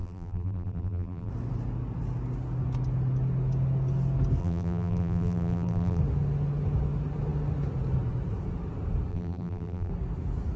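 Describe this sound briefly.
Cabin sound of a 2012 Honda Civic cruising at highway speed: steady tyre and road rumble with the engine running underneath.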